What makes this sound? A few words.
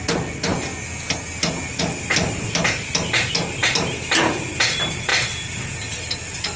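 hammer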